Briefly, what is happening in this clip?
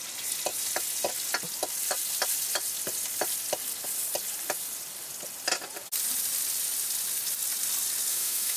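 Greens frying in oil in an iron wok, with a steady sizzle.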